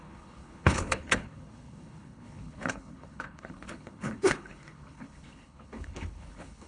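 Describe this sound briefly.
Compartment doors on an IMT Dominator service truck body being worked: paddle latches clicking and metal doors knocking and thudding shut, a string of separate clacks.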